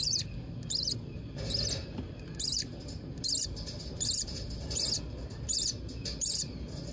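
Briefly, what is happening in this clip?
Newly hatched budgerigar chicks peeping, the hunger begging calls of nestlings.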